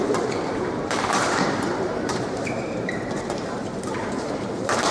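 Badminton rally: sharp racket strikes on the shuttlecock and footwork knocks, about a second in and again near the end, with two brief high squeaks of shoes on the court mat in the middle, over the steady noise of a large hall.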